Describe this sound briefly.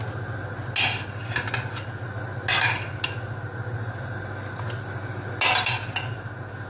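Metal spoon clinking and scraping against a china plate and the pot as pieces of boiled beef are spooned into borscht, with soft splashes.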